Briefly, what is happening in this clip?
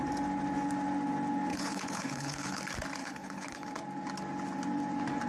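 A homemade log splitter runs with a steady motor hum while its ram forces a log through a multi-blade splitting wedge. The wood cracks and splinters as it breaks into sticks.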